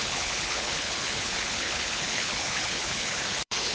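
Waterfall pouring over rock and splashing into a pool: a loud, steady rush of falling water. It drops out for a split second near the end.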